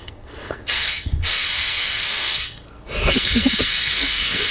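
Compressed air hissing through a tyre-inflator gun into a car tyre, in two long bursts of about two seconds each with a short break between, as the tyre is pumped up to 2.1 bar.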